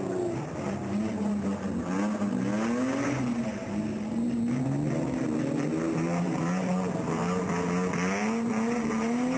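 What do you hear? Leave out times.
Drift car's engine revving hard, its pitch sweeping up and down again and again as the throttle is worked while the car slides around the wet tarmac.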